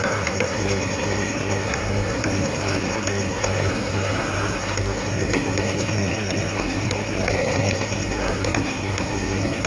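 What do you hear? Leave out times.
Room tone: a steady low hum with scattered faint clicks and ticks.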